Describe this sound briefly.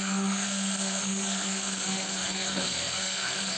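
Electric palm sander running steadily with a constant hum, its pad scouring the metal tailgate of a pickup to smooth down old body filler before painting.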